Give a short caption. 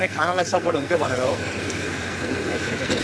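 Mostly conversation between men.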